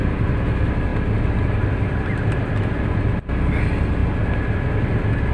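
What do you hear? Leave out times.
Fishing boat's engine running steadily: a low hum with a thin steady whine above it, dipping out briefly a few times.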